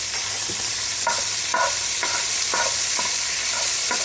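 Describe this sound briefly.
Chopped onions and ginger sizzling in hot oil in a frying pan, with a steady high hiss, while a wooden spoon stirs them and knocks against the pan in irregular short clicks.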